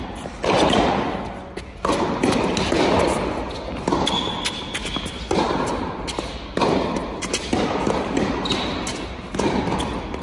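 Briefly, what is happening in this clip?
Tennis rally on an indoor hard court.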